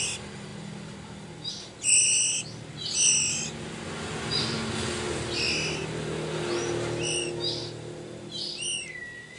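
Oriental magpie-robin nestling giving short, high, scratchy begging calls, about one a second and irregularly spaced, with one call near the end sliding down in pitch: the chick is asking to be fed.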